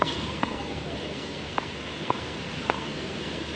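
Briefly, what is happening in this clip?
Low hush of a waiting stadium crowd, with six light taps of a tennis ball bounced on the clay court by the server, in two runs of three.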